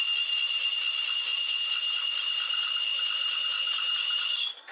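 Dull 20 mm twist drill in a homemade drill-milling machine, turning at about 250 rpm, squealing steadily with a piercing multi-pitched screech as it cuts into a rusty steel plate; the drill needs sharpening. The squeal cuts off suddenly near the end, leaving a faint high motor whine.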